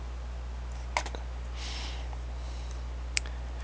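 Computer mouse clicks against near silence: one click with a couple of small ticks after it about a second in, and one sharp click near the end, with a faint brief rustle between them.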